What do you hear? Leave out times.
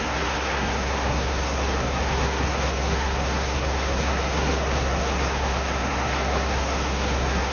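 Mosquito XE microlight helicopter in flight, its engine and rotors making a loud, steady drone with a constant low hum and a dense rushing hiss.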